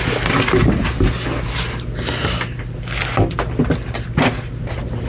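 Paper Bible pages being leafed through, with irregular rustling and two sharper page flicks or taps about three and a half and four and a half seconds in, over a faint steady low hum.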